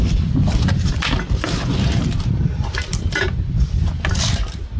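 Low rumble of wind on the microphone, with a few scattered light clicks and rustles.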